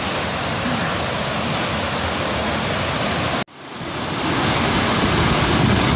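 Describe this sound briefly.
Mountain river rushing and cascading over rocks beneath a wooden footbridge, a steady rush of white water.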